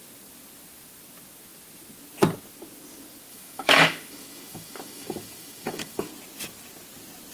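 Hand tools being put down and handled on a workbench: a knock about two and a half seconds in, a louder clack about four seconds in, then several light clicks and taps.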